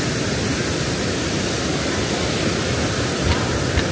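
Steady low rumble of surf and wind on the microphone, with a crowd murmuring. Near the end come two short firework thuds, about half a second apart.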